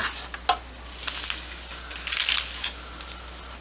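Clear plastic packet crinkling in the hands in a handful of short, separate rustles, the loudest a little past halfway.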